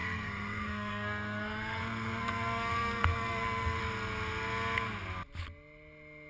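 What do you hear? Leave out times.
Snowmobile engine running under load, its pitch rising and falling with the throttle.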